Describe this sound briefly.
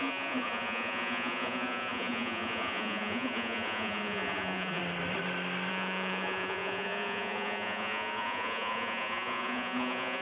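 Alfa Romeo 156 S2000 touring car's 2.0-litre four-cylinder racing engine heard from inside the cockpit at full race pace, the revs climbing through each gear and dropping sharply at each upshift.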